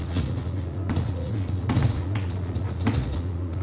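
Chalk writing on a chalkboard: faint, scattered scratches and taps over a low steady hum.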